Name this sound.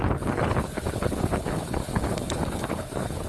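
bicycle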